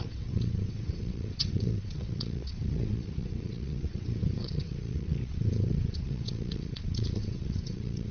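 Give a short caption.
A cat purring softly: a low, steady rumble that swells and eases with its breathing, with a few faint small clicks over it.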